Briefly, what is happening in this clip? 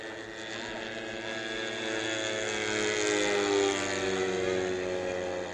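Twin-engine radio-controlled P-38 Lightning model's engines and propellers running in flight.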